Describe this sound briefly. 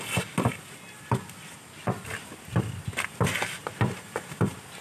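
Basketball being dribbled on a hard dirt court.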